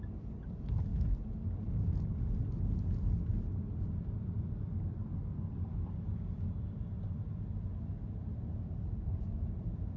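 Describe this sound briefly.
Car driving in city traffic, heard from inside the cabin.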